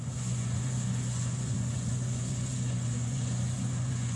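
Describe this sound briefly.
An engine running steadily: a constant low hum with an even high whine above it, not changing pitch.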